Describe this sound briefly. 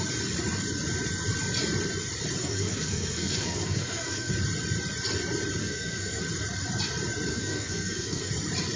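Industrial bubble-type vegetable washing machine running: water in the tank churns and splashes steadily as the air-bubble generator and spray nozzles agitate the seaweed, with a thin, steady high whine from the machine over it.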